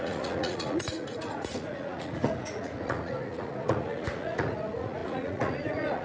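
Heavy butcher's cleaver chopping through goat meat and bone on a wooden block: a run of sharp, irregular strikes, roughly two a second, over background talk.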